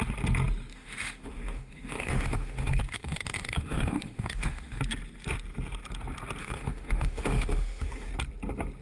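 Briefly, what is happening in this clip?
Underwater sound of a scuba diver breathing through a regulator.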